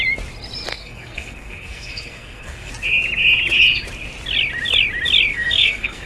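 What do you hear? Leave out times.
Songbird singing.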